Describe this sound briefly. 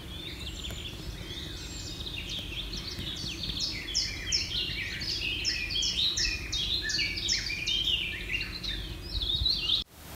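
Birdsong: many birds singing at once, a dense chorus of short chirps and trills, over a faint steady low hum.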